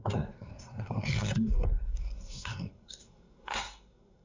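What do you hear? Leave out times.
A wine bottle is handled and opened with several knocks and a low thump.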